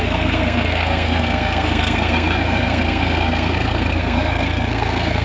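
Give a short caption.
Massey Ferguson 241 DI tractor's three-cylinder diesel engine running steadily under load as it pulls a rear-mounted plough through the soil.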